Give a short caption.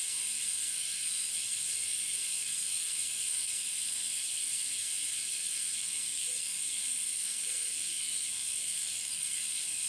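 Bicycle rear-wheel freehub on an AMP Prime 45c wheel ticking as the lifted wheel spins freely, its pawls clicking so fast they merge into a steady buzzing ratchet. The buzz slows gradually and grows a little quieter as the wheel winds down.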